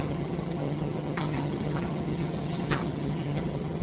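A few irregular light clicks of laptop keys and mouse buttons over a steady room hum.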